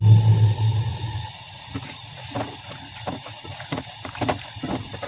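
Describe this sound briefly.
Steady hiss from a pot of vegetables heating in water on the stove.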